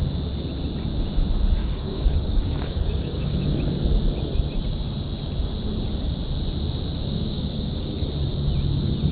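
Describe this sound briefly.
Steady high-pitched chorus of insects over a low rumble.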